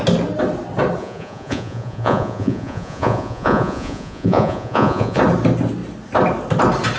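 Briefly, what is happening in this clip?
A dozen or so irregular knocks, clicks and rattles from a wardrobe pull-down hanger lift as its rail and side fittings are handled and tightened into place, over a low steady hum.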